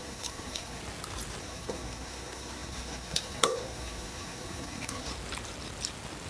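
Eating noodle soup: small wet clicks of chewing and slurping, with fork and spoon tapping the bowl. One sharp metal clink on the bowl about three and a half seconds in rings briefly.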